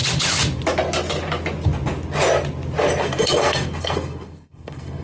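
Cordless drill-driver briefly running as it backs a screw out of a hedge trimmer's metal gear-case cover, followed by metal parts clinking and rattling as the cover is worked loose by hand.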